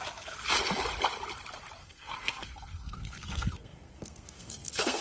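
Shallow muddy water splashing and sloshing as a cast net is handled in it, in uneven surges with the loudest about half a second in and another near the end.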